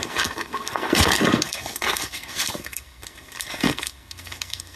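Plastic packaging crinkling and rustling as a detachable laptop keyboard in clear plastic film is lifted out of its moulded box tray, with scattered light clicks. The loudest rustle comes about a second in, and a shorter one near four seconds.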